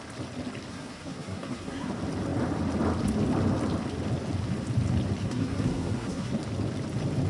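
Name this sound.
thunderstorm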